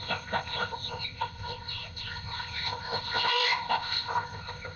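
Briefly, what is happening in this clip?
Chickens calling.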